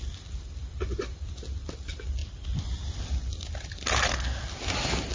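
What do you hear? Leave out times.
Crinkly material being handled: on-and-off crinkling and rustling.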